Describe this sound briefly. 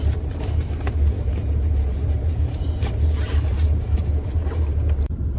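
Steady low rumble of an idling car, heard inside the cabin, with light rustling of paper takeout packaging.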